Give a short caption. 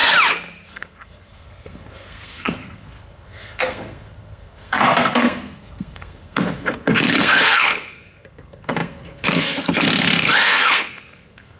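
Impact wrench spinning lug nuts off a truck's wheel hub in four short bursts, the motor's pitch bending within each. Between and after the bursts come many light metal clinks and knocks.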